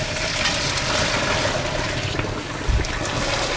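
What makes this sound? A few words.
pouring water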